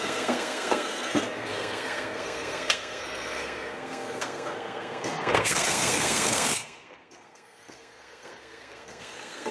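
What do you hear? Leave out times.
Matsuura MC-510VG CNC vertical machining center running under power, its table traversing.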